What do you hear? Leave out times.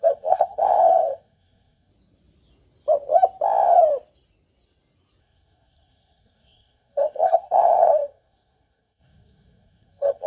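Spotted dove (tekukur) cooing.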